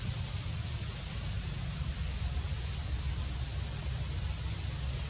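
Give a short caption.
Outdoor background ambience.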